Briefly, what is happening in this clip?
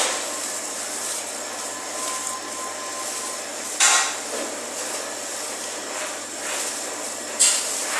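Butcher's knife cutting and trimming a raw beef topside on a cutting board, with scattered knocks of the blade and meat against the board.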